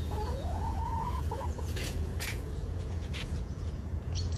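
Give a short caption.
Domestic hens making a few soft clucking calls, with scattered sharp taps and short high chirps, over a steady low rumble.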